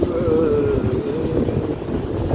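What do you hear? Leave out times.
Wind buffeting the microphone with a low, uneven rumble.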